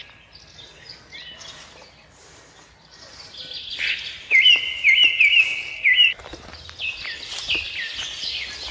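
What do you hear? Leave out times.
A songbird singing several short phrases of quick, high notes, over faint outdoor background noise.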